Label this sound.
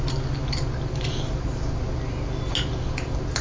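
chewing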